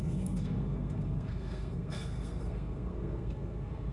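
Steady low rumble of a car's engine and road noise heard inside the cabin of a moving car.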